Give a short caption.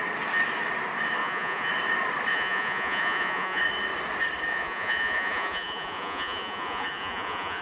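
LEGO 60197 Passenger Train's battery-powered motor running, with a steady whir and faint whine as the train rolls along plastic LEGO track.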